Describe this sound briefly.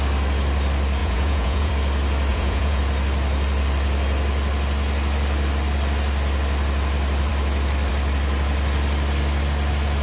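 Large bandsaw mill running with a steady, deep machine hum as a big trembesi log is fed through the blade.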